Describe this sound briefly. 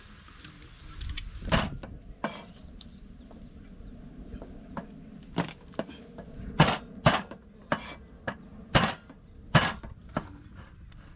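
Cooking preparation: an uneven series of sharp knocks and clacks.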